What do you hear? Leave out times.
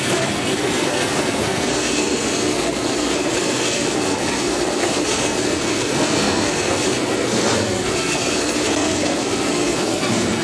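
Fish-processing depanning machine and its conveyors running, a steady loud mechanical clatter of metal rollers and pans.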